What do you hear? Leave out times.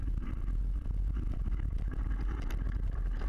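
Steady, loud wind rumble on a moving action camera's microphone during a mountain bike ride on dirt singletrack, with a constant clatter of the bike rattling over rough ground.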